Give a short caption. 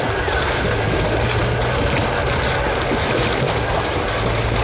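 African elephants wallowing in wet mud, with sloshing, splashing and irregular squelches and soft knocks as they roll and stand up in the mud.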